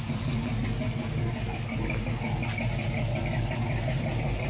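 A car engine running steadily at low revs as the car is reversed slowly up onto a car-hauler trailer.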